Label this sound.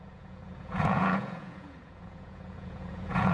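car exhaust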